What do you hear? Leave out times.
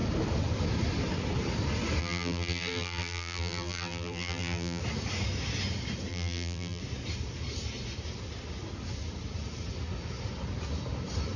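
Freight train rolling past close by: a steady rumble of the cars, with the wheels clicking over the rail joints.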